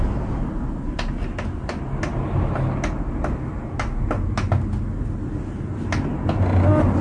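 Scattered sharp clicks and taps from hands working on an open desktop PC case, irregularly spaced, over a faint low hum that swells and fades a few times.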